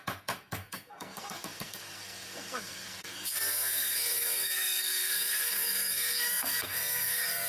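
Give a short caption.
Woodworking.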